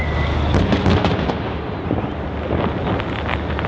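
Distant fireworks shells bursting: a cluster of booms about a second in, then a spell of fainter crackling pops, over a steady low rumble.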